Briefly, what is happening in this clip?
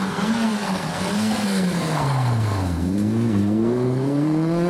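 Citroën Saxo rally car's four-cylinder engine passing close at speed.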